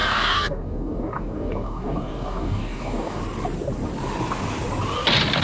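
Anime characters holding a shout of alarm until just under half a second in, then a loud, steady low rumble of crashing seawater from a wave that has been cut through.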